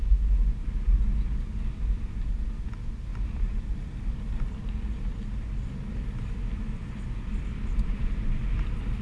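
Steady low rumble of wind buffeting the microphone, mixed with the noise of a Onewheel XR+'s single tyre rolling over a dirt trail at speed.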